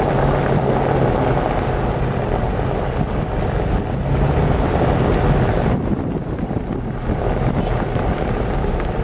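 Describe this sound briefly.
Vehicle engine running at speed, its low note shifting in pitch now and then, under heavy wind noise buffeting the microphone.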